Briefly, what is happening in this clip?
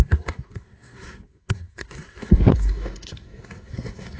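Handling noise of a phone camera being moved about: irregular knocks, bumps and rubbing on the microphone.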